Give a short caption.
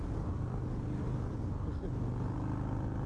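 Harley-Davidson Low Rider S V-twin engine pulling hard at highway speed, with wind rushing over the microphone.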